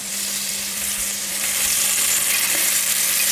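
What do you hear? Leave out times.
Flour-dusted meatballs frying in a pan.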